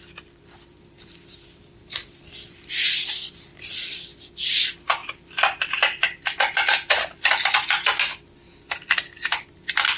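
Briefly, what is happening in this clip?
Masking tape being peeled and scissors snipping through tape-covered carbon fibre sheet: a series of sharp snips, clicks and tearing sounds with short quiet gaps between them.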